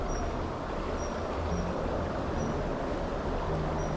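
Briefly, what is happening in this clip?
Fast-flowing river rushing past, a steady noise of running water.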